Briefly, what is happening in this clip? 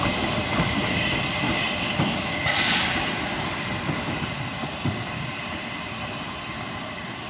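Narrow-gauge steam locomotive working in a station yard.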